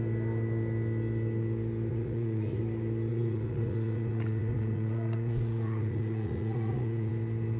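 A steady machine hum with a low tone and several higher tones held unchanging, with a few faint clicks.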